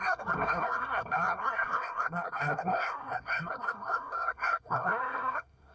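Canada geese honking, a dense chorus of many overlapping honks that stops abruptly about five and a half seconds in.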